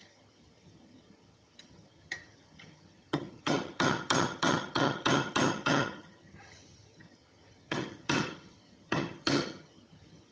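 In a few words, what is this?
wood on anvil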